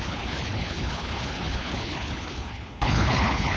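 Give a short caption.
Shinkansen bullet trains passing at high speed, one after another: a loud, steady rush of air and wheel-on-rail noise.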